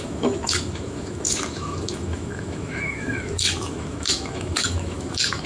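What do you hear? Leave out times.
Close-up chewing and lip smacking of someone eating rice and mutton curry by hand.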